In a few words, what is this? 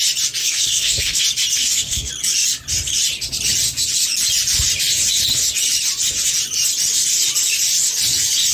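parakeet chicks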